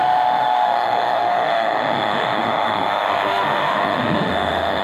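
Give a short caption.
200 W, 900 kV brushless electric motor and propeller of a small RC plane, heard from its onboard camera, whining steadily under power.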